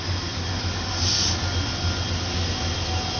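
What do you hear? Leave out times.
Union Pacific freight train's diesel locomotives, an EMD SD70M leading a GE AC4400CW, running past with a loud, steady low rumble.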